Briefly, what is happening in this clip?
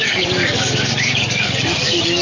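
A dense chorus of caged pet birds, cockatiels among them, chirping and whistling over one another in many short, overlapping calls.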